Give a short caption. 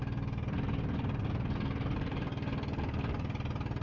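Small boat engine running steadily at a constant speed, a low, even drone with a knocking beat.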